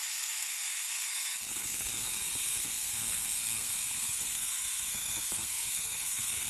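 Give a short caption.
Electric angle grinder.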